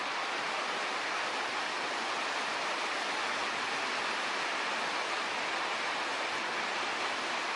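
Steady rushing noise, even throughout, with no distinct sounds standing out from it.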